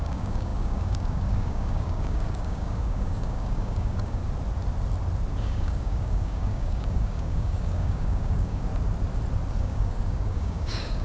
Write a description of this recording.
23:14 Berlin, Neukölln, (remote microphone: Primo EM272/ IQAudio/ RasPi Zero/ 3G modem)